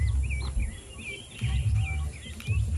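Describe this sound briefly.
Birds chirping in a long run of short, quick high notes, over low gusts of wind buffeting the microphone.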